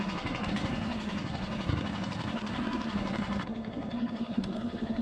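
Small boat engine, most likely the skiff's outboard, idling steadily with an even low hum, and a low thump about one and a half seconds in.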